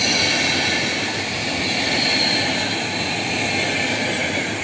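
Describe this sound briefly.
Passenger train hauled by an EP09 electric locomotive passing through the station.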